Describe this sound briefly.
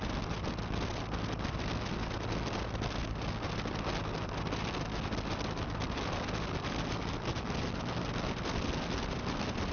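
Aeronca Chief light aircraft's engine and propeller running at taxi power, with wind buffeting the microphone.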